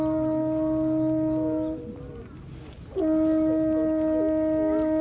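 A horn sounding the deer-calling signal that summons the deer to feed: one long held note that stops about one and a half seconds in, then, after a pause of about a second, the same note held long again.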